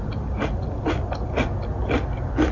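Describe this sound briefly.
A person chewing a mouthful of Eggo chocolate waffle cereal that is still super crunchy after sitting in milk.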